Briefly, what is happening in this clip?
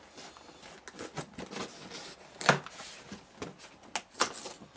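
Cardboard LEGO set box being opened by hand.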